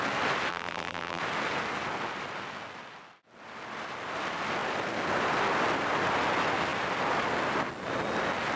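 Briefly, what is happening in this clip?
Steady, loud rushing noise from the Skywalker model plane in flight, picked up by its onboard camera.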